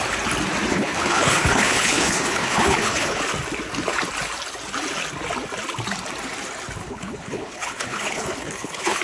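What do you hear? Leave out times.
Small lake waves lapping and splashing against stone steps at the water's edge, coming in irregular surges.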